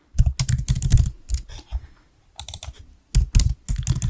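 Typing on a computer keyboard: two quick runs of keystrokes with a short pause in the middle.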